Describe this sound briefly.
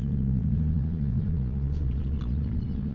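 A steady low mechanical drone with a couple of constant low tones in it, like a machine or engine running continuously. A few faint crisp crunches of a fried chicken nugget being chewed sit on top of it.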